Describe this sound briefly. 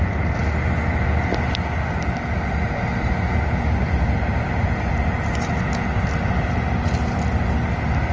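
Steady low rumble of a GE diesel-electric freight locomotive running as it creeps toward the camera, mixed with road-traffic noise; the level holds even throughout.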